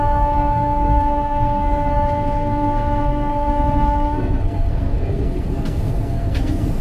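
Train horn held in one long steady blast that stops about four seconds in, over the continuous rumble of a moving passenger train.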